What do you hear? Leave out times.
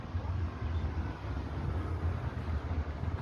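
Low, steady outdoor rumble of background noise.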